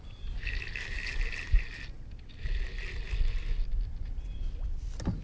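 Spinning reel being cranked in two spells of about a second and a half each, its gears whirring. Near the end, a hooked fish splashes and thrashes at the water's surface beside the boat.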